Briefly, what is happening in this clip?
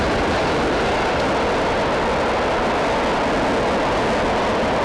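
Container freight train rolling past.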